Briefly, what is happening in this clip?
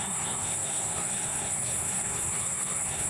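Steady chorus of insects, crickets or katydids, making a high, rapidly pulsing trill without a break. A few faint short whistles sound now and then beneath it.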